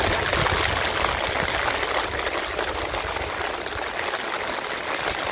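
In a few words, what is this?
rain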